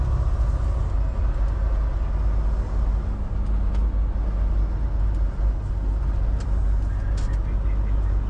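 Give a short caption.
Steady low rumble of a semi truck's diesel engine heard from inside the cab.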